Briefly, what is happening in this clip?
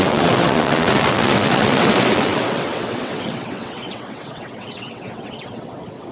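Ocean surf breaking on a sand beach. Two smaller waves wash in.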